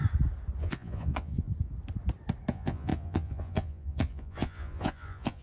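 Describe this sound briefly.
Farrier's driving hammer tapping horseshoe nails into a horse's hoof.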